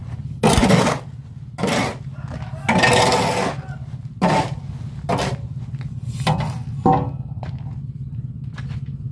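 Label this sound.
hoe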